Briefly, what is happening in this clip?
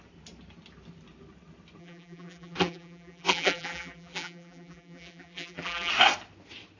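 Pots and kitchen utensils clattering as food is handled: sharp clinks and knocks in short clusters.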